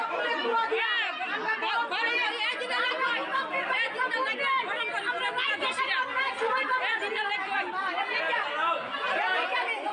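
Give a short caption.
Crowd chatter: many people talking over one another at once, a dense, unbroken babble of voices.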